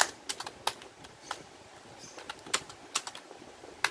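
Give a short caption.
Gigabyte computer keyboard typed on fast with both hands: a dense, irregular clatter of key clicks.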